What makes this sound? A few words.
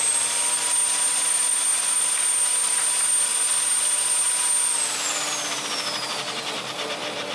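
electric drill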